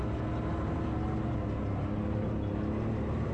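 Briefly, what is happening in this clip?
Can-Am Maverick X3 side-by-side's engine running steadily as it drives along an off-road trail, its pitch wandering up and down with the throttle.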